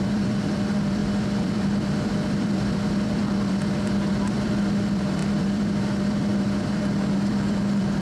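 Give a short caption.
Jet airliner cabin noise through touchdown.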